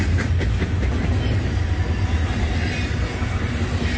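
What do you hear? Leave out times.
Double-stack intermodal well cars rolling past close by: a steady loud rumble and rattle of steel wheels on the rails. A thin, high wheel squeal comes and goes.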